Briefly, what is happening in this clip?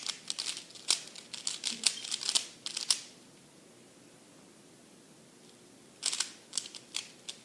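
55 mm Zhanchi 3x3 speed cube being turned rapidly by hand, a fast clicking and clacking of the layers. The turns come in bursts separated by short pauses.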